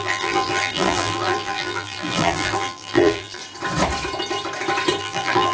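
Hot sunflower oil hissing steadily in a frying pan under a lid, spitting with irregular sharp pops because a little water was left in the pan. A knife also chops onion on a wooden cutting board.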